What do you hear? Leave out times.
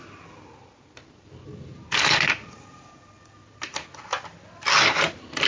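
Small plastic toy kitchen utensils clattering and clicking as they are picked up, shuffled and set down on a table. The sound comes in several short bursts.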